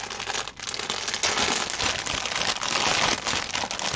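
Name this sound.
plastic bag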